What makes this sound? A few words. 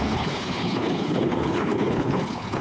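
garbage truck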